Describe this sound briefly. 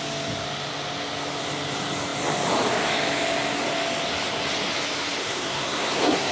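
QPT Q5 electric high-pressure washer running, its motor humming steadily under the hiss of the fan-spread water jet striking a car's muddy bodywork.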